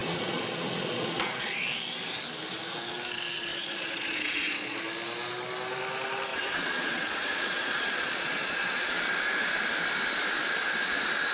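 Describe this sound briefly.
Angle grinder fitted with a 7-inch diamond-tipped masonry blade cutting through the concrete fill of a steel Lally column close to the floor.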